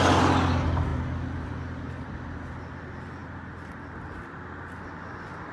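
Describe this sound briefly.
Road traffic passing close by on the bridge roadway: four cars go by one at a time, each a rising and falling rush of tyres and engine.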